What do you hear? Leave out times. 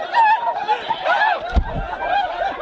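A group of people laughing and shouting over one another, many voices at once.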